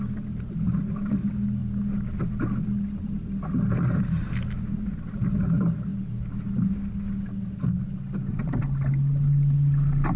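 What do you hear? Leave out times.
Waves slapping against a fishing boat's hull on rough, choppy water, irregular thumps over a steady low hum.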